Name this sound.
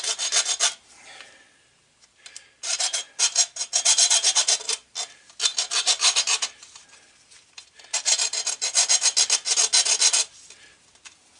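hacksaw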